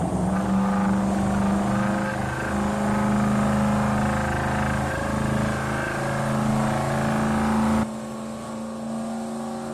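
Turbocharged race car engine held at steady high revs through a burnout, with a heavy wash of tyre noise over it; the sound drops suddenly about seven and a half seconds in, the engine still running.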